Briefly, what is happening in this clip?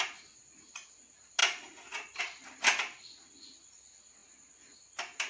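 Telescope eyepieces and a Barlow lens being set into the holes of a tripod's metal accessory tray: a series of sharp clicks and knocks in irregular clusters.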